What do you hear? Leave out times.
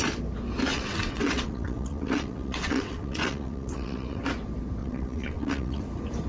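A person chewing a crunchy tortilla chip, the One Chip Challenge chip, with faint mouth-close crunches.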